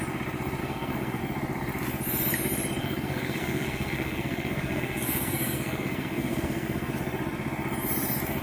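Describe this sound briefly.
A distant motor running steadily with a low, even hum, of the kind the angler takes for an ATV or a pump drawing water.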